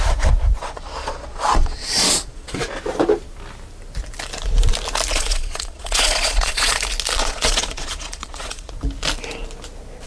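A heavy thump at the start, then sports-card box packaging being torn open and its plastic wrapping crinkled and ripped in irregular bursts, loudest about six to seven seconds in.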